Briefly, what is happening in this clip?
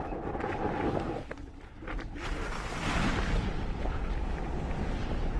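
Wind buffeting the microphone of an electric scooter riding fast down a leaf-covered dirt trail, a constant low rumble. The tyres roll over leaves and rough frozen ground.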